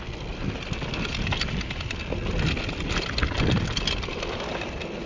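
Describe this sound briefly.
2014 Giant Glory downhill mountain bike running fast down a dirt trail: tyres rumbling and crunching over the ground, with frequent knocks and clatter from the bike over bumps.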